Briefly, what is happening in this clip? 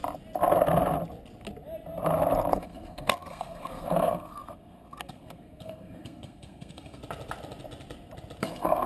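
Paintball marker shots.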